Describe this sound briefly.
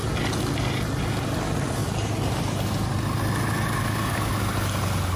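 Ski-Doo snowmobile engine running steadily under way, a constant low drone.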